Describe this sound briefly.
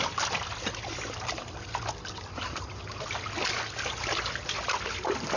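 Dog swimming in a small round backyard pool.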